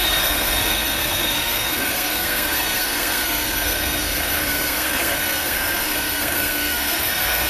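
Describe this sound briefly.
Electric belt grinder running while a steel damascus knife blade is ground on the belt, a steady hiss of steel on abrasive.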